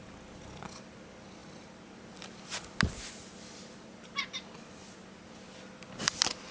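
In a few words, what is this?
cat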